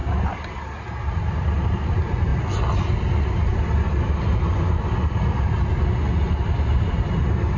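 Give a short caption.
Road and engine noise inside the cabin of an older Toyota Camry on the move.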